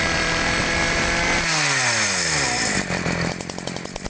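Robin EC020G 20cc two-stroke brush-cutter engine running at high revs. A little under two seconds in the throttle is let off, and the engine winds down over about a second to a steady idle.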